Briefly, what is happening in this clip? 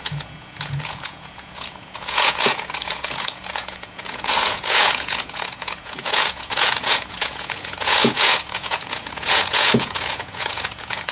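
V-Cube 7 puzzle cube being turned by hand: the plastic layers click and clack in irregular bursts of quick moves, with short pauses between them.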